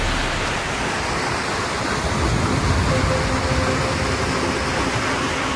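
Waterfall pouring into a rocky pool: a steady rush of falling and churning water.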